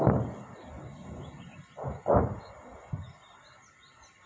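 Distant artillery shell explosions: a heavy boom about a quarter second in that rumbles away over about a second, then a quick double boom around two seconds in, the loudest, and a fainter one after it. Birds chirp faintly in the background.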